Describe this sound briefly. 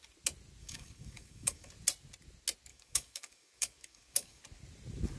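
Ratchet strap being tightened by hand.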